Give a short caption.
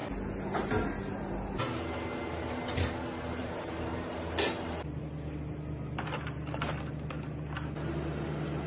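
Kitchen handling sounds: scattered clicks and knocks over a steady machine hum.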